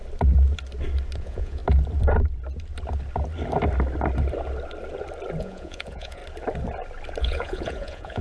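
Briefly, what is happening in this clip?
Underwater sound through an action camera's housing in shallow sea water: a steady low rumble and gurgling of moving water.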